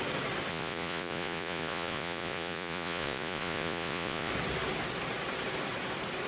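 Heavy rain falling steadily, a dense even hiss of drops with no single drop or thunder clap standing out.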